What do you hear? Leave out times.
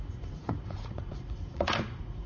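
Cardboard phone box and phone being handled during an unboxing: the lid slid off and the phone lifted out of its tray, with scattered taps, clicks and scrapes.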